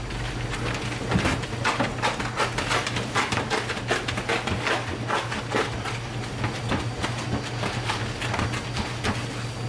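Quick repeated clattering and scraping of utensils on cookware, about two to three knocks a second, over a steady low machine hum.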